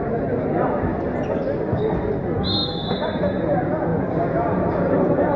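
Handball being bounced and played on an indoor court, with echoing voices of players and spectators around it. A short high-pitched squeak sounds about two and a half seconds in.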